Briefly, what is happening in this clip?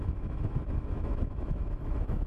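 A Bosch Europa twin-tone horn on a Yamaha XMAX scooter, tapped in quick bursts of short beeps about half a dozen times, over steady wind rush and road noise from the moving scooter.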